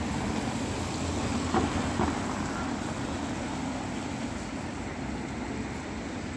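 Street traffic: cars passing close by, a steady rush of engine and tyre noise that slowly fades, with two sharp knocks about one and a half seconds in.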